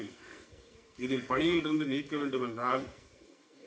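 A man speaking in short phrases, with a dove cooing in the background in the pauses between them.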